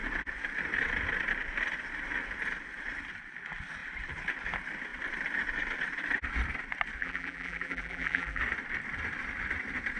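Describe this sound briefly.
Dog sled runners hissing steadily over a packed snow trail as a husky team pulls the sled along, with an uneven low rumble underneath.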